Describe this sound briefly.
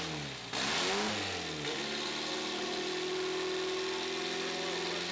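Rebuilt MG TC XPAG four-cylinder engine on a test stand starting for its first run.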